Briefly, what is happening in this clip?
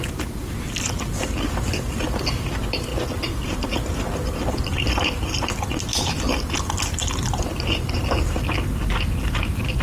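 Close-miked chewing of a soft Thai dessert, with frequent wet mouth clicks and smacks scattered irregularly throughout.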